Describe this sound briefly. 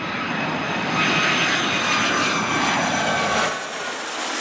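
Boeing 757-200 jet airliner passing low overhead on landing approach.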